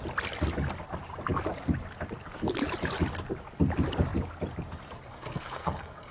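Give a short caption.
Kayak paddling on a creek.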